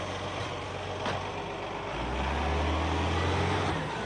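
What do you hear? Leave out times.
Acco side-loader garbage truck with its diesel engine running, an air brake hissing, as its hydraulic arm grabs a wheelie bin and lifts it to tip into the body.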